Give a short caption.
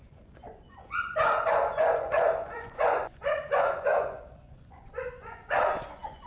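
Puppy barking in quick runs of short, high barks and yips, in three bouts.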